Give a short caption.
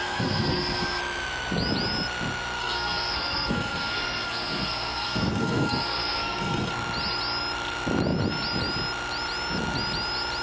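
Mazda rotary engine of a Dyke Delta homebuilt aircraft running at taxi power, heard through the aircraft's intercom.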